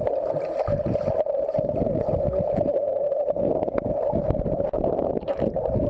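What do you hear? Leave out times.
Sound picked up underwater: a steady droning hum that holds one pitch throughout, over irregular low rushing and sloshing of water as the swimmer moves.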